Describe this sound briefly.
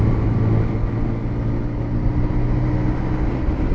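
Motorcycle riding at highway speed: steady engine hum under heavy wind and road rush.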